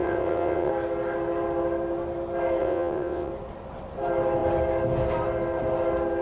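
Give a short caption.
Locomotive horn of the train's Amtrak F59PHI lead unit, heard from inside a passenger car.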